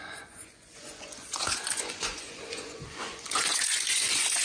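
Crackly rustling as a Pomeranian puppy plays at a man's hand, turning into a loud rustling hiss from about three and a half seconds in as the puppy's fluffy fur brushes against the microphone.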